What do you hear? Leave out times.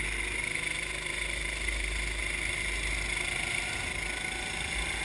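Racing kart engine running at speed, picked up by an onboard camera.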